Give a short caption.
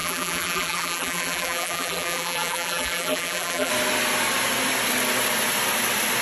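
Shark upright bagless vacuum cleaner running steadily on carpet.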